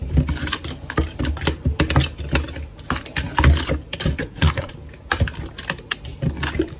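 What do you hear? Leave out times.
A spoon clicking and scraping against the inside of a glass Kilner jar in quick, irregular strokes as blackberries steeped in sugar are stirred, mixing settled sugar into the juice the berries have released.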